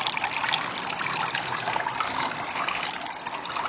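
Steady trickling of running water, a continuous light splashing with no clear rhythm.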